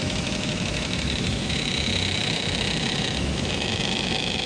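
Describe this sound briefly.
Radio-controlled 8x4 tipper truck running.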